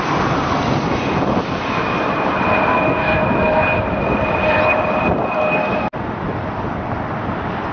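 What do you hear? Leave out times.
Jet airliner engines passing.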